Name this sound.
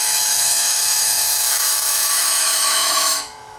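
wood lathe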